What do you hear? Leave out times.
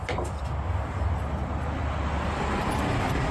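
Small metal clinks and taps from handling the parts of a cut-open SuperTech oil filter: the empty steel canister and its bypass valve assembly.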